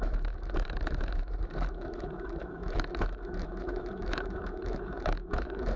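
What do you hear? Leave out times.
Small vehicle rolling over bumpy packed snow and ice, with a steady running noise and frequent rattles and knocks from its frame and the camera mount.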